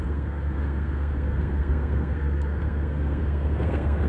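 Steady drone of a moving vehicle's engine and road noise, heard from on board as it paces the riders at about 27 miles an hour.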